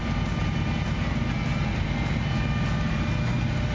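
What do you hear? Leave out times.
Loud, steady drone of ship's machinery.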